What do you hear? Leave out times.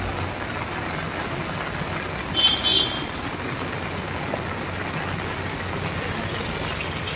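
Heavy rain pouring steadily onto paved ground and standing water.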